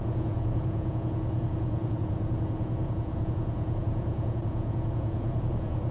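Steady low drone of a semi truck's diesel engine and road noise, heard from inside the cab while driving.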